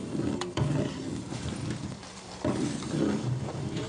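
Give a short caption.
A small round object knocked and clattered against a desktop as it is handled and spun: a couple of light knocks.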